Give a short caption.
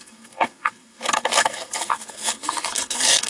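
Hands rubbing hard over the back of a paper print on plywood for an image transfer onto the wood: a quick run of short, dry rubbing strokes over a steady hiss.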